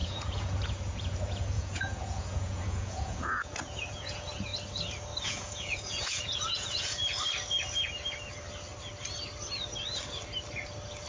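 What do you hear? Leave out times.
Birds chirping and calling in the background.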